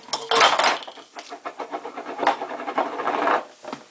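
A stacked tower of jars and a plastic creamer bottle toppling onto a wooden table, then the glass jars rolling on the tabletop with a continuous rough rumble, with a sharper knock past the midpoint.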